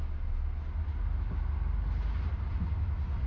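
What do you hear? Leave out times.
Steady low rumble of a city bus's diesel engine and running gear heard from on board, with a few short knocks and rattles.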